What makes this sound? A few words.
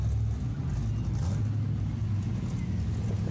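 car engine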